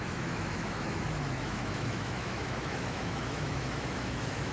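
Fast-flowing floodwater rushing through a street: a loud, steady rush of water, with a low engine hum underneath.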